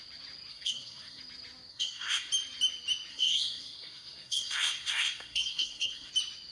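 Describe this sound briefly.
Hair-crested drongo calling.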